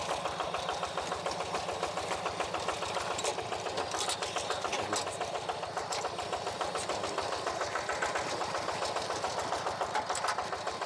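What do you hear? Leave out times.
Two-wheel hand tractor's engine running steadily under load, in an even, rapid pulse, as it plows through flooded paddy mud.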